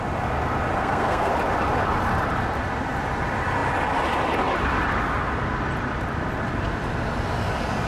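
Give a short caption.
Road traffic.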